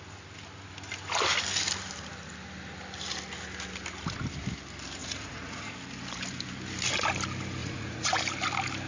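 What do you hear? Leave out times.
A hooked traíra thrashing on the line at the water's edge, slapping and splashing.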